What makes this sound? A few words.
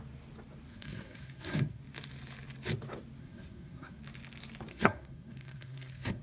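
slime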